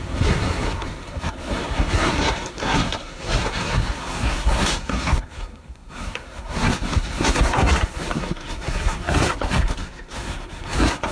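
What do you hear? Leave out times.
Wind buffeting the microphone in uneven gusts, a rumbling that rises and falls.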